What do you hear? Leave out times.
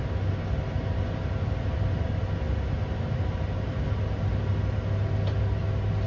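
Steady flight-deck noise of a Bombardier Challenger 350 business jet in flight: a constant rush of air with a strong low hum and a few faint steady tones over it.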